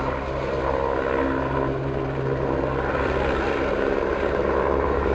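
Eurocopter AS350 B3 Ecureuil helicopter flying a steep banking display pass: steady single-turbine and rotor noise, with tones that shift slightly in pitch as it turns.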